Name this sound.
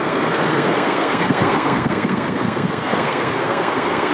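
ocean waves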